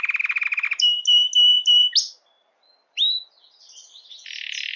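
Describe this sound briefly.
Domestic canary in breeding condition singing: long runs of fast trills and held whistled notes.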